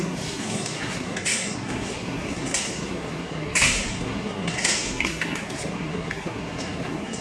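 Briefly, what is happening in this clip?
Scattered metal clicks and clinks of hex keys and small steel parts being handled and bolts tightened on a stainless steel machine table, over a steady hum in the room.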